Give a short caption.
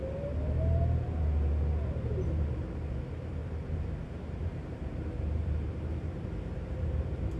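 New Flyer XD60 articulated diesel bus heard from inside while under way: a steady low engine and road rumble.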